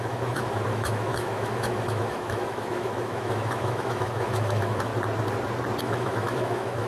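Metal tweezer tip scraping and picking at a broken SMD LED chip on an LED bulb's circuit board, giving small irregular clicks and scratches, over a steady low hum.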